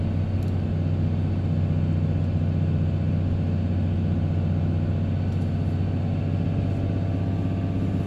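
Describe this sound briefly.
A vehicle's engine running with a steady low hum, heard from inside the cab as it rolls slowly.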